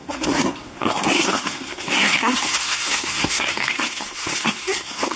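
A small dog vocalizing in play as a man roughhouses with it by hand, with rustling and handling noise.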